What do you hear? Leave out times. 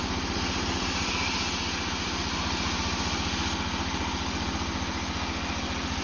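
Vertical band saw at a sawmill running steadily with no load, its blade spinning free without cutting.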